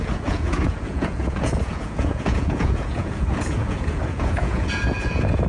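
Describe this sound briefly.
Steam train running, heard from aboard: a steady low rumble with rail clicks.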